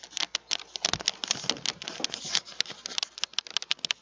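Rapid, irregular clicking and crackling handling noise as the webcam is picked up and carried.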